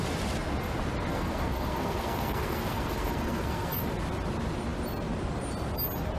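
Steady outdoor street ambience: a low, even rumble of distant road traffic.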